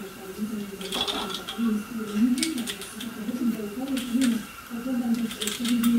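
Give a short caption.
A 3x3 Rubik's cube being turned by hand, its plastic layers making a few faint clicks, over a quiet wavering tune.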